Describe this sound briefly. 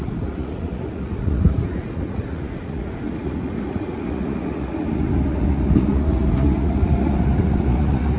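Electric multiple-unit passenger train passing close by at low speed.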